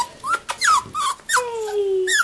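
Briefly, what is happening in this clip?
Several young puppies yipping and whining in quick succession: a string of short, high-pitched squeaks.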